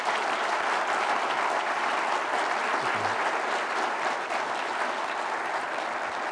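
A large audience applauding steadily, the clapping easing a little near the end.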